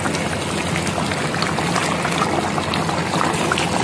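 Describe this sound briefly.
Chicken in a thick yogurt gravy bubbling steadily in an open pan over a medium-low flame, with scattered small pops. The liquid is cooking down and the oil is slowly beginning to separate.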